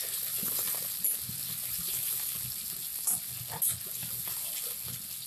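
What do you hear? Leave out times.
Sliced onions sizzling as they fry in hot mustard oil in a kadai, with a spatula stirring them and clicking against the pan now and then.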